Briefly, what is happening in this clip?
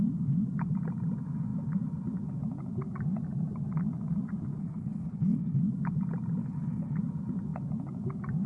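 Low, steady underwater rumble of a fish tank, with bubbling and many small clicks and pops.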